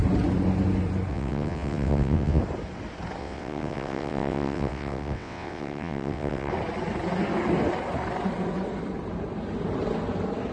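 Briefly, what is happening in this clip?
Engine noise from emergency vehicles, with wind buffeting the microphone.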